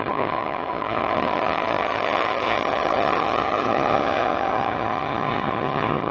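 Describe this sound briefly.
Boeing 777 freighter's GE90 jet engines at takeoff thrust as the aircraft rolls past on its takeoff run.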